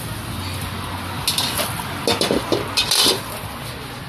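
Metal kitchen utensils and dishes clattering and clinking, a handful of sharp knocks clustered between about one and a half and three seconds in, over a low steady hum.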